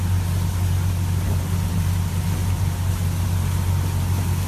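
Motorboat engine running steadily underway: an even, low drone, with a steady rush of water and wind noise over it.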